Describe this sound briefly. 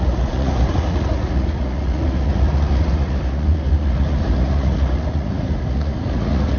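Heritage diesel locomotive running under power, its engine a steady low drone.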